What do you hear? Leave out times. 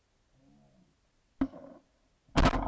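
Shotgun fire.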